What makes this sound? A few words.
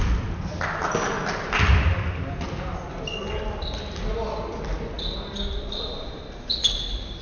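basketball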